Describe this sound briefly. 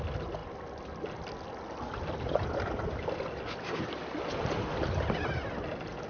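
Water lapping and trickling against the hull of a small drifting boat, with low wind rumble and a few light knocks.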